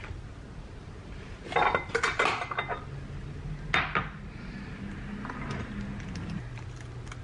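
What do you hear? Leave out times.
A pomegranate being cut with a kitchen knife on a plastic cutting board and broken apart by hand: scattered sharp knocks and clicks of the knife and fruit against the board.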